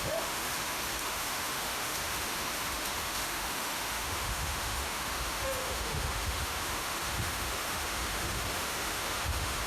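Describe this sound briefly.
Heavy rain falling steadily in a dense, even hiss.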